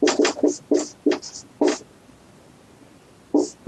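Dry-erase marker writing on a whiteboard, a quick run of short squeaky strokes. It pauses for about a second and a half after the middle, then starts again near the end.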